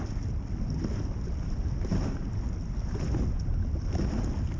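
Hand-paddling a plastic fishing board through choppy water: a splash with each arm stroke, about once a second, over heavy wind rumble on the microphone.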